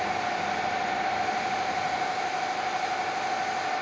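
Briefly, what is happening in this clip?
A machine running steadily.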